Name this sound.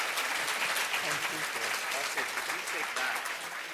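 applause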